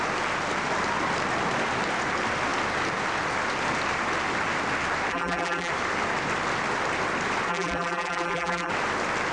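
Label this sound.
applause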